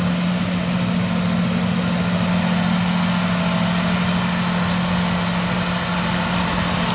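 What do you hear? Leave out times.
John Deere 8245R tractor's six-cylinder diesel engine running steadily under load as it pulls a Case IH chisel plow, a constant engine drone with the rumble of the working plow.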